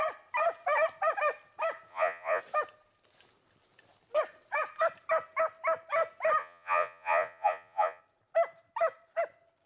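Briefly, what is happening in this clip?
Beagles baying on a rabbit's scent line.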